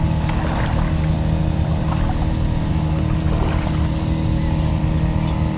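Steady low motor drone at one unchanging pitch with overtones, holding an even level throughout.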